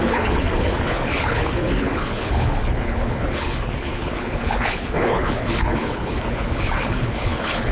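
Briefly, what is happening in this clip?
Ambience of a bus-terminal concourse.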